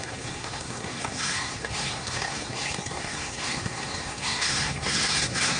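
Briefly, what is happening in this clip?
A small forest stream trickling steadily.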